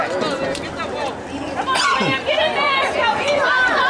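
Several people talking and calling out over one another, with a single sharp click about halfway through.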